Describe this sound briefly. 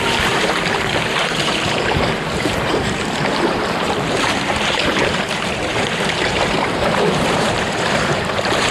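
Sea water lapping and splashing around a fishing kayak, with wind noise on the microphone.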